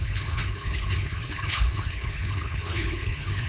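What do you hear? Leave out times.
Steady rumble and hiss of the cooling fans and air conditioning in a broadcast equipment room, with a few light clicks.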